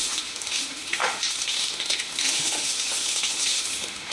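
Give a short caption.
Water running from a pull-down kitchen faucet and splashing over hands into a stainless steel sink, with a couple of sharp knocks.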